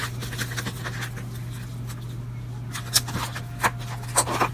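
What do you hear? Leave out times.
Fingers poking and squishing slime, giving small crackling pops and clicks.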